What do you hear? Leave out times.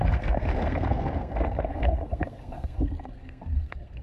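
Scuba diver's regulator exhausting underwater.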